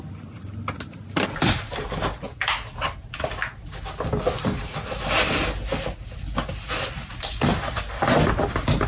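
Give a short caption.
Nike Alphafly 2 running shoes being put on and laced: irregular knocks and taps, with rustling of laces and shoe upper between them.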